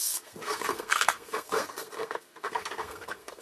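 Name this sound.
balloon inflator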